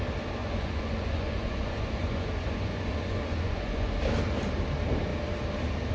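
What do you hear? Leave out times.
Airport transit train running, heard from inside the car: a steady low rumble with a faint whine over it.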